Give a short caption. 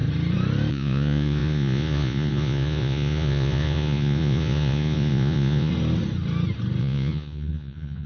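Can-Am Outlander 570 ATV's V-twin engine revving hard again and again, its pitch rising and falling as the bogged-down quad tries to power out of soft peat.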